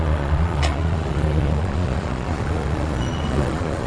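Steady low rumbling background noise, with a single sharp click about a second in.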